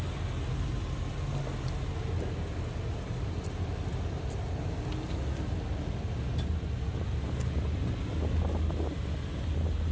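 A fourth-generation Mitsubishi Eclipse coupe's engine running at low speed as the car maneuvers slowly, with a steady low rumble that grows a little louder near the end.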